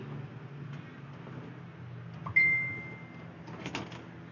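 A sudden high ringing note at one steady pitch a little over halfway through, fading over about a second, like a small object struck or clinking. A steady low hum runs underneath, and a few faint clicks come near the end.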